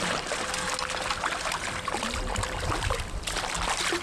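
Water splashing in quick irregular bursts as a hooked sea bass thrashes at the surface while being reeled in.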